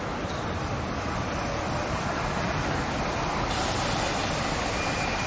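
Steady city traffic noise, an even wash of vehicle sound with no distinct events.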